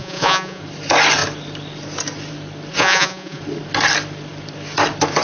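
Metal spoon stirring sugar and coconut flakes in a small saucepan, scraping against the pan in short strokes about once a second.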